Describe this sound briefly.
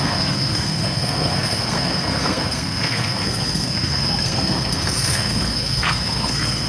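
A steady high-pitched insect drone over the sloshing and splashing of water as elephants wade through shallow water.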